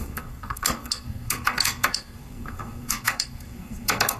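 Keys being pressed on a computer keyboard: sharp, irregular clicks in small clusters of two to four.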